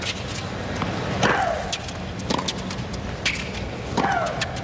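Tennis rally: the ball is struck back and forth about once a second, each stroke a sharp hit, and on every other stroke one player gives a long, falling shriek.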